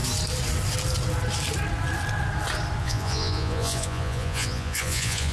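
Outdoor ambience: a low steady rumble with faint thin background tones and scattered soft clicks and rustles at irregular moments.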